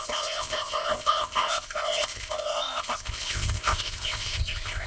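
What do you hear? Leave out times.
Chickens clucking.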